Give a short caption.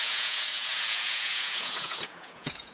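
Angle grinder cutting slots into 1.5-inch steel square tubing.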